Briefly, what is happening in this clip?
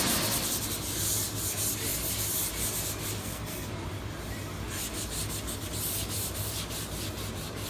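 Hand sanding of a painted cabinet door with a sanding pad: repeated rubbing strokes of abrasive over the painted wood.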